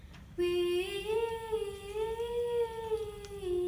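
Sixth-grade children's choir singing a slow, sustained unison line a cappella. The pitch rises gently about a second in and settles back down near the end.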